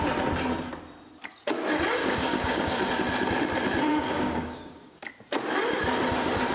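Briggs & Stratton 17.5 HP single-cylinder OHV engine on a riding mower being cranked by its electric starter in three bursts, each dying away without the engine running on. The engine is flooded with petrol, its spark plug soaked.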